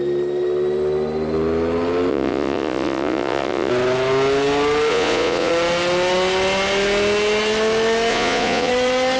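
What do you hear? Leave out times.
2008 BMW M6's 5.0-litre V10, breathing through a K&N intake and a Corsa exhaust with the secondary catalytic converters removed, pulling at full throttle on a chassis dyno.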